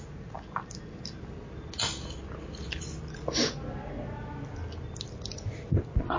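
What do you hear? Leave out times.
Close-up eating sounds of a person chewing spaghetti, with scattered light clicks as a metal fork and spoon twirl noodles against the plate.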